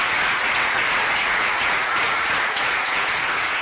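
Audience applauding loudly: dense, steady clapping from many hands.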